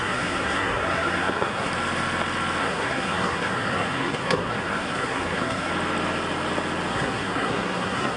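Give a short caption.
Compact tractor engine running steadily as the tractor lifts and drags a log chained to its loader bucket, with a few sharp knocks.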